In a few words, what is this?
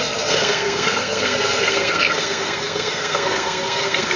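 whirlpool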